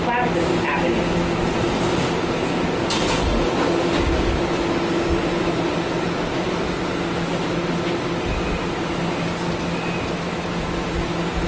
Soundscapes > Urban
Subway ride NYC
Riding inside the NYC train between stops Classon and Bedford Nostrand. Recorded on an H4n Pro. Doors open and close.
inside, metro, train